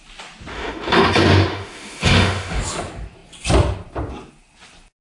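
Lexus GS400 hood being unlatched and raised: a few separate metallic clunks and rattles, the loudest about one and a half seconds in.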